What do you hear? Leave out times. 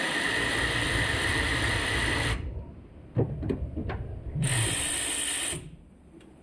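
Cordless power tool spinning a socket on an extension.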